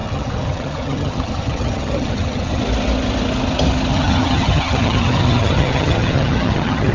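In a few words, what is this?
engine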